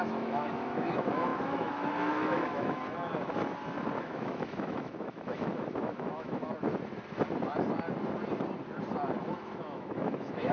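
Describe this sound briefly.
Supercar engine heard from inside the cabin on a track lap, its pitch rising and falling repeatedly as the car accelerates out of corners and slows into them.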